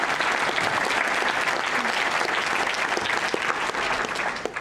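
A large audience applauding steadily, the clapping thinning out and dying away near the end.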